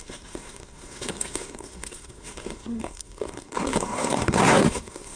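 Dry fallen leaves rustling and crackling with scattered small crackles, then a louder, longer rustle about three and a half seconds in.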